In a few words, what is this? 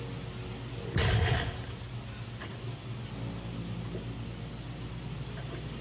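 barbell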